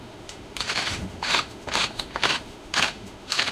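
Pepper grinder being twisted over raw chicken, a short crunching rasp with each turn, about two a second, starting about half a second in.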